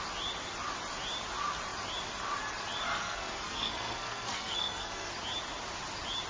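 A bird repeating a short high call that rises and falls, a little more often than once a second, over faint outdoor background noise, with a thin steady high whine behind it.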